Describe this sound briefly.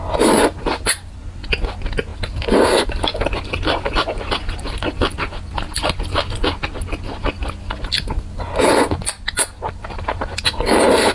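Close-miked eating of thick noodles in spicy sauce: steady wet chewing, with several loud slurps as strands are sucked in.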